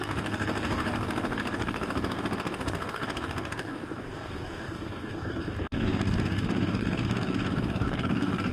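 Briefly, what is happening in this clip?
Two-wheel walking tractor's single-cylinder diesel engine chugging under load as it hauls a loaded trailer through deep mud. The sound changes abruptly a few times.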